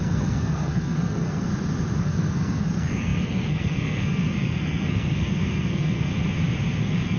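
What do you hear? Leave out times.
Steady low roar of cabin noise inside a Boeing 777 on approach with its landing gear down.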